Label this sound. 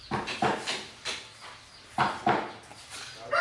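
rooster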